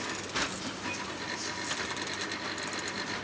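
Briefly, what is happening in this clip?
SHCB14 paint brush head assembly machine running: a continuous mechanical clatter over a steady hum, with sharp knocks at irregular intervals.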